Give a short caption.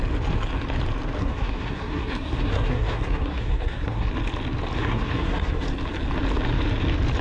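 Wind rushing over an action camera's microphone on a moving mountain bike, mixed with the bike rattling and knocking over rough trail.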